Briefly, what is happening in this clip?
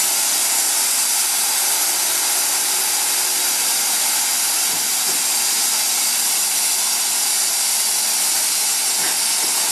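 Diesel Labrie Automizer side-loader garbage truck running while its hydraulic arm grips a cart and lifts it over the hopper, with mechanical clatter and clicks.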